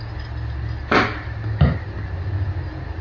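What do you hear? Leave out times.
A spoon knocking against a small dipping-sauce bowl while stirring in sriracha: four separate clinks.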